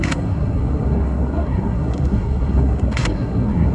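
Two short, sharp clicks about three seconds apart, over a faint low outdoor rumble.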